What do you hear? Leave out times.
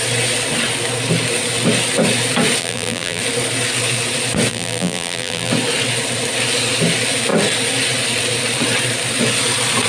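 Stir-fry of chilies and field snails sizzling in oil in a non-stick frying pan as a wooden spatula stirs it, with irregular knocks and scrapes of the spatula against the pan.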